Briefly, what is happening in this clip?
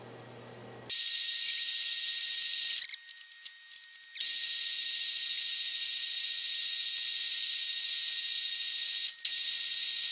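Metal lathe taking a cut on a bar of aluminium stock.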